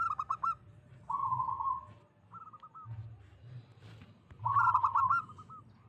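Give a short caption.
Zebra dove (perkutut) singing.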